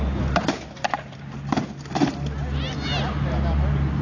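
Rattan swords striking shields and armour in a quick series of sharp knocks, about six blows in the first two and a half seconds.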